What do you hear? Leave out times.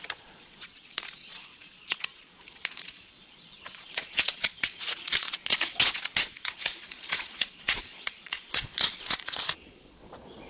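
Dry sticks and kindling for a campfire being snapped and handled.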